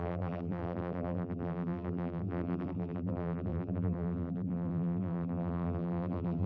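Loud, steady rumbling roar with no breaks, with a few faint steady tones showing through.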